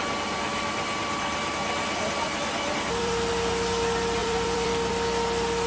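Caterpillar excavator's diesel engine running steadily as a constant hum. About two and a half seconds in, the sound changes abruptly to a lower, slightly louder hum.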